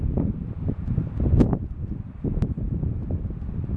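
Wind buffeting the microphone in irregular low gusts, with a few sharp clicks.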